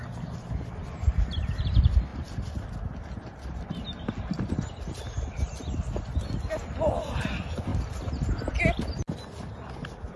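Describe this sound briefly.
Horse cantering on grass, its hoofbeats thudding on the turf.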